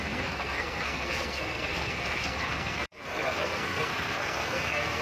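Indistinct background voices over a steady low rumble and general outdoor noise. The sound cuts out for an instant about two and a half seconds in.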